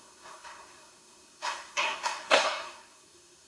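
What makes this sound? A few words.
household knocks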